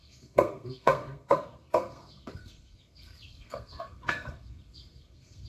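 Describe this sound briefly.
Meat cleaver chopping down on a wooden chopping block.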